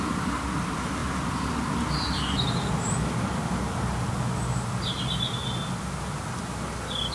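Several short, high bird chirps a second or two apart, over a steady low background hum.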